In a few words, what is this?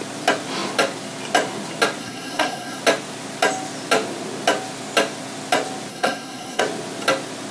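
wall clock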